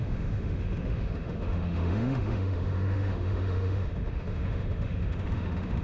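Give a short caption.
Simson moped's two-stroke single-cylinder engine running hard, heard from on board.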